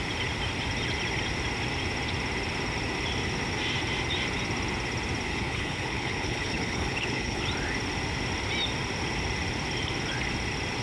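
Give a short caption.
Outdoor ambience: a steady background hiss and a constant high-pitched tone.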